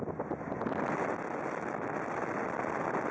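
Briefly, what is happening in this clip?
A car on the move.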